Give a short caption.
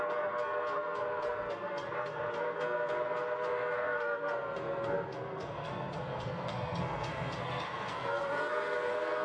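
Steam train at close range: steam hissing and coaches rolling by, with long steam whistle blasts held as steady chords.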